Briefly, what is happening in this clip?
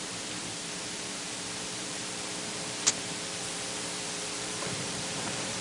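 Steady hiss with a low electrical hum: the background noise of the recording while nothing else sounds.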